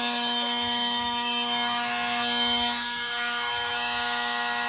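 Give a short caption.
DeWalt DCS354 Atomic 20V brushless oscillating multi-tool running free with a steady, even-pitched buzz.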